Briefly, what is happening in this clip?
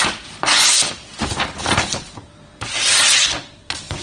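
Sanrenmu LAND 9103 folding knife's Sandvik 12C27 blade slicing through a sheet of paper: a run of some two dozen quick cutting strokes.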